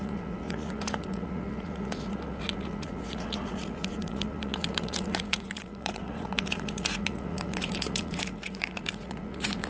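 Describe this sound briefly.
Kitchen knife cutting through a Hershey's white chocolate bar with candy bits on a wooden cutting board: scattered snaps, crackles and scrapes.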